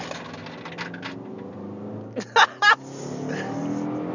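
A Toyota RAV4's 2.5 L 2AR-FE four-cylinder engine at full-throttle acceleration, heard from inside the cabin, rising in pitch as it revs. It drops once about two and a half seconds in as the four-speed automatic shifts up, then climbs again. Two short vocal sounds from the driver come just after the shift and are the loudest sounds.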